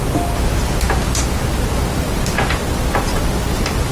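Autumn olive berries being plucked by hand from their stems over a glass bowl: scattered light clicks and ticks, sometimes two or three in quick succession.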